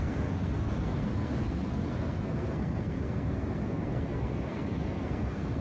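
Ocean surf washing onto a beach: a steady rush of noise, with wind buffeting the phone's microphone.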